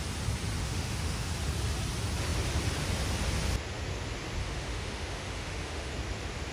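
Steady rush of Canim Falls and the Canim River, an even hiss of falling water that dips a little about four seconds in.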